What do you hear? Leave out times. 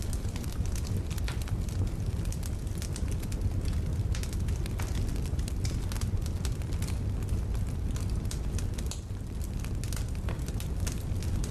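Wood fire burning: a steady low rush of flames with frequent sharp crackles and pops throughout.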